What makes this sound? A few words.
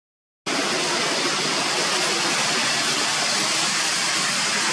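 background noise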